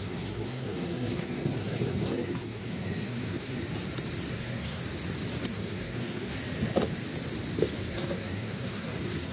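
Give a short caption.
Insects trilling steadily in high, even pulses.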